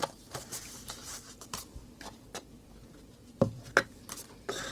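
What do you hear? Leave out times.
A small cardboard kit box and its paper sleeve handled by hand as they are opened, with scattered sharp clicks and taps and brief paper rustles as the lid is lifted.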